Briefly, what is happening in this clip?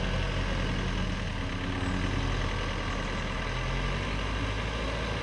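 Vauxhall Corsa engine running at low revs while the car reverses slowly, heard as a steady low hum inside the cabin.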